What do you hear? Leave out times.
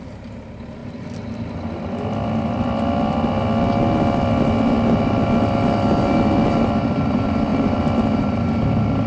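Caterpillar C13 diesel engine of an MCI D4500CL coach, heard from on board.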